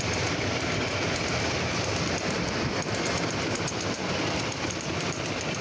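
Golf cart driving over a rough road: its engine runs steadily under a constant rattle of the body and windshield.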